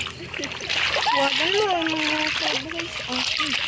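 Shallow seawater splashing and sloshing under wading footsteps over a seagrass bed, with a voice calling out in the middle.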